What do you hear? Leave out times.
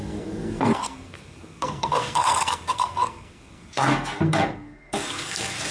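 Tap water running and splashing in a stainless steel sink as a rust-cleaned mortise chisel is washed, amid short clips of the chisel being handled in a plastic bottle of rust-remover liquid and laid on a workbench. Sharp knocks and clatter throughout.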